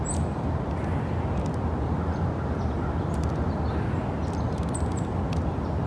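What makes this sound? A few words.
bird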